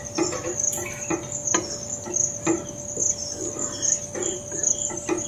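Arbi curry simmering in a kadhai and being stirred with a wooden spatula: irregular soft clicks, scrapes and plops. Behind it runs a steady high insect chirping that pulses about three times a second.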